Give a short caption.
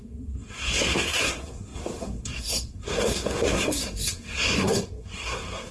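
RC rock crawler's small electric motor and geared drivetrain whirring in short stop-start throttle bursts as it crawls over logs.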